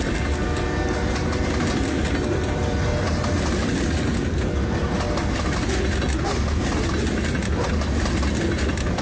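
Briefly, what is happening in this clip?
Freight train of covered hopper cars rolling past close by: a steady rumble and rattle of steel wheels on the rails, with scattered clicks and clacks.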